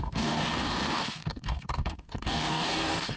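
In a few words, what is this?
cordless ratchet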